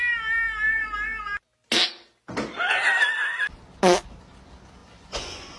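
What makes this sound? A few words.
cat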